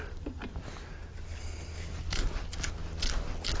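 Hand pepper grinder being twisted, cracking peppercorns in short crunching strokes about three a second, starting a little over two seconds in.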